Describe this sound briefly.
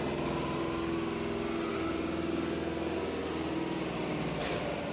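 Electric-motor-driven wood sawdust machine running as it grinds wood and throws out sawdust: a steady, loud mechanical whir with several hum tones.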